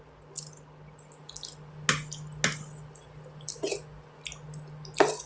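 Wooden spatula stirring broccoli, carrots and pork in a thick, wet sauce in a pan: wet squishing and light crackles, with about five sharp knocks and scrapes of the spatula against the pan.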